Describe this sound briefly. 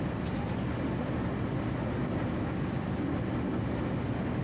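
Cummins ISC inline-six diesel of a 1999 NovaBus RTS transit bus running steadily, heard from on board.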